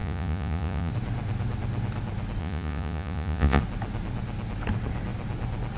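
Steady low electrical hum on the recording, with a single sharp click a little past halfway through and a fainter click about a second later.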